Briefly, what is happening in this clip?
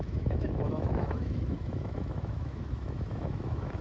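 Royal Enfield motorcycle running at cruising speed, its engine rumble mixed with heavy wind buffeting on the microphone.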